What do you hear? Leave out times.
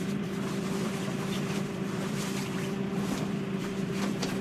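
Tractor engine running at a steady, unchanging speed, heard from inside the cab.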